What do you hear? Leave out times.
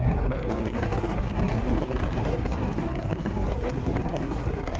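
Wind buffeting the microphone aboard a moving cruise boat, over the steady rush of the boat's engine and water.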